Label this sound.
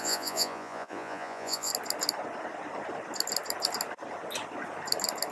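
clicking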